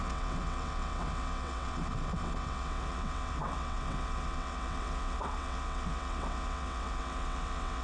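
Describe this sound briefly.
Steady electrical mains hum, with a few faint clicks scattered through it.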